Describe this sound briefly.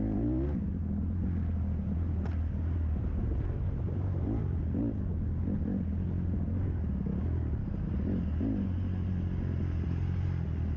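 Dirt bike engine heard from on board while riding, revving up and down over and over as the throttle is worked.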